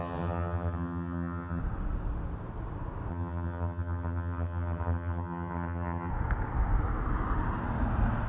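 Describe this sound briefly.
Highway traffic. A two-trailer tanker semi's diesel engine and tyres fade as it pulls away.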